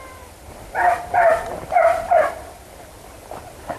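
Hunting beagles giving four short, high yelps in quick succession, starting about a second in.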